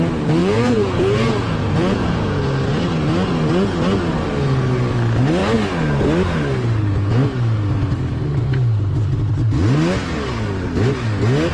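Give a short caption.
Arctic Cat Alpha 154 mountain snowmobile's two-stroke engine revving up and down again and again as it is ridden through deep powder.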